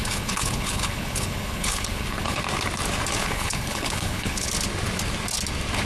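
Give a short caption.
A plastic zip-top bag being handled and shredded cabbage being tipped and spread onto fish and mushrooms on foil: irregular crinkling and rustling, with a steady low hum underneath.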